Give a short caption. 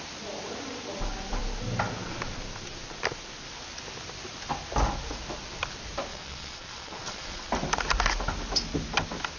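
Small original ASEA passenger lift.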